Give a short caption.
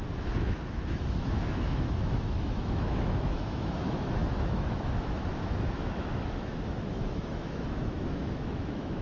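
Surf breaking on a sandy beach, a steady wash of waves, with wind buffeting the microphone.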